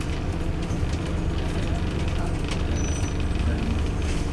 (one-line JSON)
{"title": "Bus 57 Paris - Bus 57", "date": "2011-07-18 14:30:00", "description": "world listening day", "latitude": "48.85", "longitude": "2.38", "altitude": "43", "timezone": "Europe/Paris"}